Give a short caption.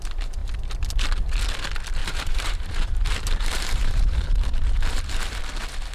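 A foil pouch and the clear plastic bag of pipe tobacco inside it crinkling and rustling as they are handled and opened close to the microphone.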